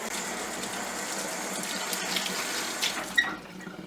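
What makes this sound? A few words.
water tap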